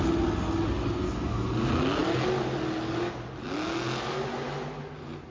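Monster truck engine revving, its pitch rising and falling several times, growing fainter in the last couple of seconds.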